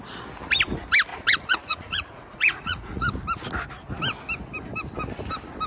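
A young German Shepherd giving a rapid series of short, high-pitched yelps, several a second, starting about half a second in.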